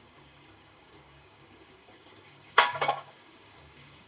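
Metal kitchenware clattering: a sharp clink about three seconds in, with a quick second knock just after. Before it there is only a faint steady hiss.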